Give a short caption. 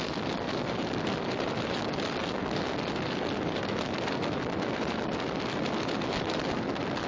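Steady, loud running noise of a Czech Railways passenger train travelling at speed, heard from on board, with wind noise on the microphone.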